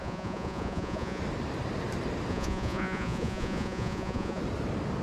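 Steady wash of ocean surf breaking on the beach, with wind rumbling on the microphone.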